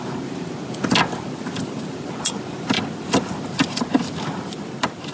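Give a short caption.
A metal fork clicking and tapping against metal roasting pans and a glass bowl while roasted vegetables are served out: scattered light taps.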